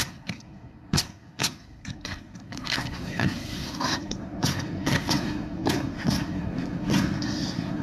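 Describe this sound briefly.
Pneumatic coil roofing nailer driving nails through asphalt shingles: sharp shots fired in quick clusters of two to four, with short pauses between groups.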